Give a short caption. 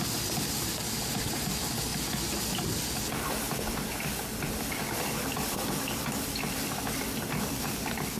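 Hamilton Beach drip coffee maker brewing.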